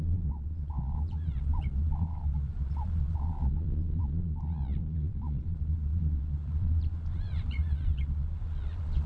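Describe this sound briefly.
A wild animal calling in long series of short, repeated pitched calls over a heavy low rumble.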